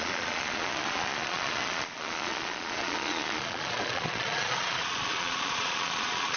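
Steady road traffic noise from passing vehicles, with a faint steady whine running through it. The noise dips briefly about two seconds in and again near the end.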